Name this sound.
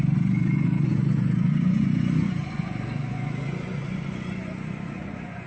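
vehicle engine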